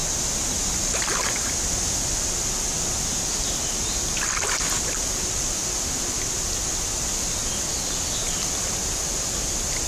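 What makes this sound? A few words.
bear in water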